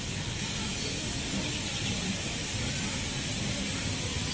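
A steady, even hiss that starts suddenly and holds at one level.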